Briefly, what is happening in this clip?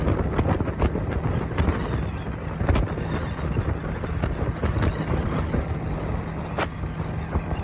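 A boat's engine running steadily under way, a low steady hum under loud rushing wind and water noise with frequent crackling buffets on the microphone.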